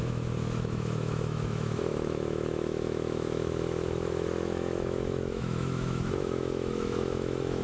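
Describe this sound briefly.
A motorcycle's engine running while riding, with a low rumble from the road.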